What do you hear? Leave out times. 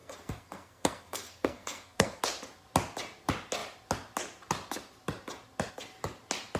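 Soccer ball being juggled.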